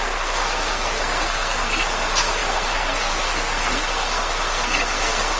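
Steady watery hiss of forest ambience, with a few faint ticks and two brief high chirps about three seconds apart.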